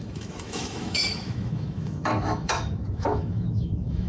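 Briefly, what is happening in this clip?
Steel bar clinking and knocking against the truck's frame bracket as it is held up and fitted by hand.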